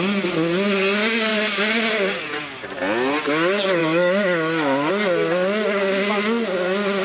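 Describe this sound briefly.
HM CRE dirt bike engine revving up and down as it is ridden.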